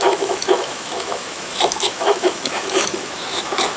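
Craft knife cutting through dried, glue-varnished tissue paper around the rim of a glass jar: short, irregular crackly scratches and ticks as the jar is turned.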